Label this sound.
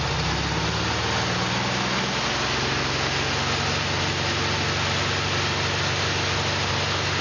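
car engine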